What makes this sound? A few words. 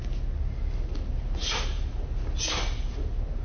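martial arts strikes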